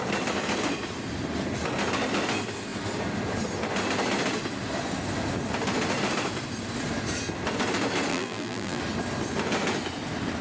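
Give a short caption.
A double-stack container train's loaded well cars rolling past.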